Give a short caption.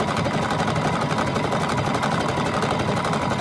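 Electric household sewing machine running steadily at speed, its needle stitching through dark fabric with a rapid, even mechanical clatter.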